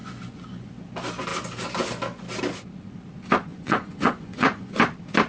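A kitchen knife chopping an onion on a cutting board: six sharp, even knocks at about three a second, after a brief spell of rustling.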